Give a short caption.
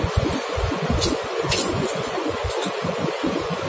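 Hands handling and opening a small cardboard phone box: a scatter of short, sharp scrapes and taps from the packaging over a steady background hiss.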